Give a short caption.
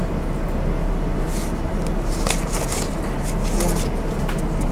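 Lecture-room ambience: a steady low hum with faint murmured talk and a few scattered small clicks or rustles.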